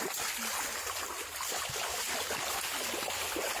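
Shallow water splashing and sloshing continuously, with many small irregular splashes.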